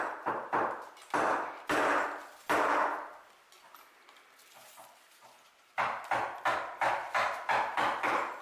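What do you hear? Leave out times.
Mallet striking a wood chisel, chopping out a mortise.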